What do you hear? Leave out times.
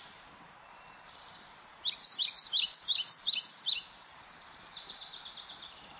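Small songbirds singing in woodland.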